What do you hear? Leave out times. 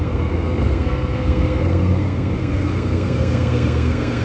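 Diesel engine of a coal-loaded Hino dump truck running steadily under load as it climbs a dirt haul ramp, with a steady low drone and a thin whine above it.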